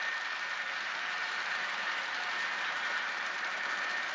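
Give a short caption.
Empty model-railroad coal hopper cars rolling past on metal track: a steady clatter of small metal wheels on the rails, with a faint high squeal.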